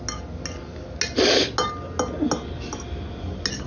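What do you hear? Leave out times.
Irregular clinks and taps against a dish while eating by hand, several ringing briefly.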